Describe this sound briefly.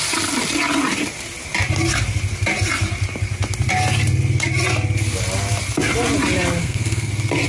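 Metal spatula scraping and clacking against a large steel wok as food is stir-fried, with a steady sizzle of frying beneath.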